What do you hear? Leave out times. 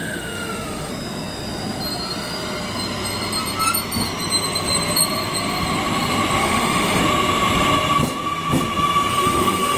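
JR Kyushu 885-series electric limited express pulling away from the platform.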